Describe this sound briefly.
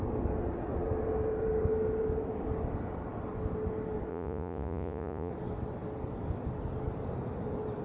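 Jet aircraft engine noise.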